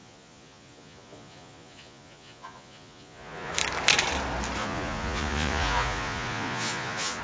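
Aerosol spray can spraying in short hissing bursts, about three near the end at two or three a second. Before them, from about three seconds in, a steady hiss with a low rumble and two sharp clicks.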